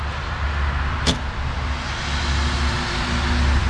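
Heavy diesel machinery running steadily, with a low rumble and a steady hum that comes in about two seconds in. A single sharp click sounds about a second in.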